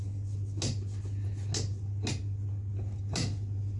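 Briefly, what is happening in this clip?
Allen key clicking against a bolt in a gaming chair's backrest bracket as the bolt is turned tight: four short, sharp metallic clicks, over a steady low hum.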